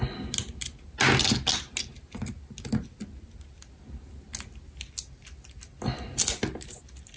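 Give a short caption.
Irregular metallic clicks, scrapes and rattles of a key being slid into a five-pin brass lock cylinder and turned to lock it back up.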